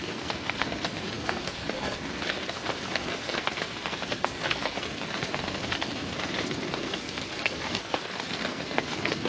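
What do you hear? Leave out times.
Heavy rain and hail pelting down, a steady rush dense with sharp ticks of hard impacts.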